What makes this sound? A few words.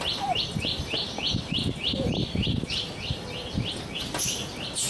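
bird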